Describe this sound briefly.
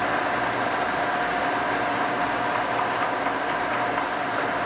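Cincinnati No. 5 vertical milling machine running under power: a steady machine hum with a few held whining tones, no change in speed.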